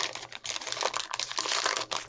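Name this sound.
card pack wrapper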